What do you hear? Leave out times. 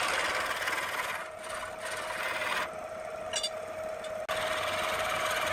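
Wood lathe running with a steady hum while a hand-held turning chisel cuts a spinning redwood vase, giving a rough scraping, rasping noise that swells and drops with each pass of the tool.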